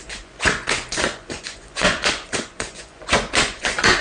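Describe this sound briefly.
A deck of cards being shuffled and handled by hand.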